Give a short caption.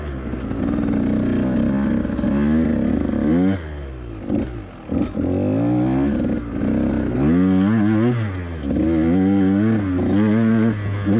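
Husqvarna TE 150 single-cylinder two-stroke dirt bike engine being ridden hard, its pitch rising and falling over and over as the throttle is opened and closed.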